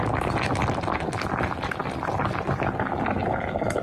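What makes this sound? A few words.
bubbling pot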